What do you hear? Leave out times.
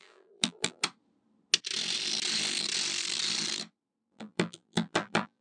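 Small magnetic balls clicking sharply into place as blocks and panels of them are pressed together, in irregular single clicks and quick runs of clicks.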